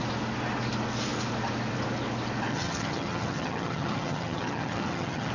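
Steady low hum and hiss with a few faint, short rustles as hands scatter chopped cilantro onto a filled tortilla.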